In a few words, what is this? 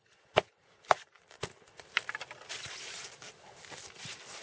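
knocks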